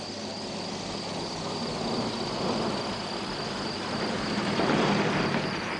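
Crickets chirring steadily. A broad rushing noise swells up to a peak about four and a half seconds in and then dies away.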